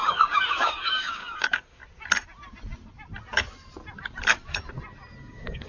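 A flock of birds calling, a dense chatter that fades out over the first second and a half. Then a few sharp metallic clicks as a carabiner on a kayak's rope is handled against an eye bolt.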